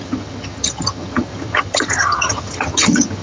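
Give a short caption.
Close-miked chewing of vegetable gyoza dumplings and noodles: soft, wet mouth sounds broken by many small clicks.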